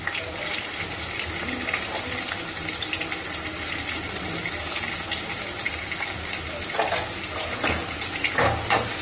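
Sliced onions, green capsicum and chillies sizzling steadily in oil in an aluminium kadai, with a few knocks against the pan in the last few seconds.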